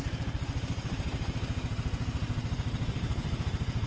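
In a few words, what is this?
go-kart engine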